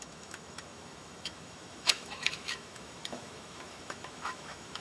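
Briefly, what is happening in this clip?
Irregular light metallic clicks and taps as a screwdriver levers a Briggs & Stratton valve spring to fit the valve's retaining pin.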